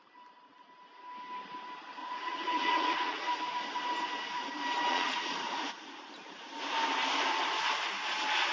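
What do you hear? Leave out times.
Jet airliner's turbofan engines on the runway.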